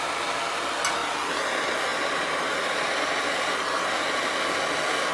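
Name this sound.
gas torch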